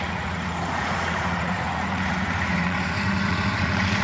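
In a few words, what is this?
scraper engine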